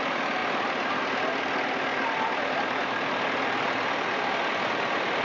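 A parade float's vehicle engine running slowly and steadily at low revs, under a continuous outdoor hubbub.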